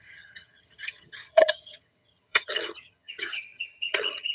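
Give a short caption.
Thick cooked moong dal being poured into fried onion-tomato masala in an aluminium pan and stirred with a perforated steel ladle. Wet slopping and sloshing, with sharp clinks and knocks of the ladle against the pan.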